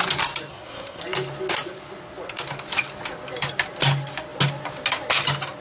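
Hands handling the plastic gears and roller shaft inside an opened HP inkjet printer's paper-feed mechanism: irregular plastic clicks and clacks, the sharpest about four seconds in.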